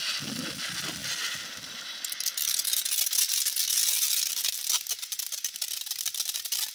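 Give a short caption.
Winda Koi Pond fountain firework burning with a steady hiss of spraying sparks.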